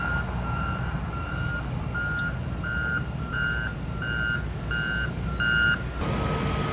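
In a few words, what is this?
construction machinery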